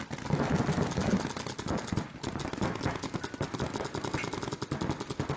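Paintball markers firing rapid, evenly spaced strings of shots, with a brief break about two seconds in.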